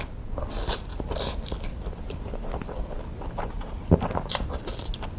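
Slurping and chewing a mouthful of thick spicy noodles, picked up close by a clip-on microphone: wet mouth sounds with hissy slurps and small clicks throughout.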